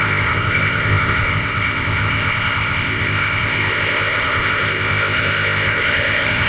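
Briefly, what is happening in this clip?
Ski-Doo touring snowmobile's engine running under way along a trail, with track and wind noise.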